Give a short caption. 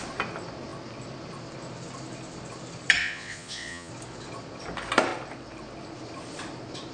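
Wooden spoon knocking and scraping against a plastic mixing bowl as cooked pasta is stirred.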